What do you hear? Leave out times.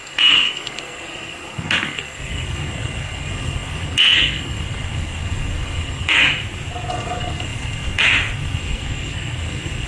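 Hammer blows on a wooden block held against a stuck camshaft bearing cap on a Kawasaki KZ900 cylinder head, knocking it loose.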